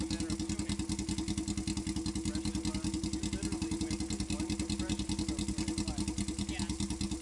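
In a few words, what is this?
motorcycle engine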